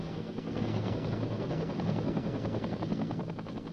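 Bell UH-1 "Huey" helicopter coming in to land, its main rotor beating in a rapid, even pulse.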